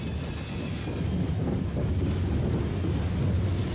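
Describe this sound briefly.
Freight train's open hopper cars rolling past on the rail with a steady rumble and clatter of wheels on track. High wheel squeals come and go several times.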